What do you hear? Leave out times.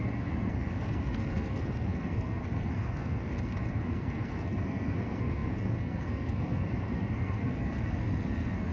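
Steady road and engine noise inside a moving car's cabin, an even low rumble with no change in pace.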